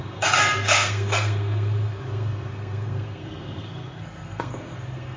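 A wire cooking stand clattering against the inside of an aluminium pot, three quick ringing metal clanks about half a second in, then a single light click near the end, over a steady low hum.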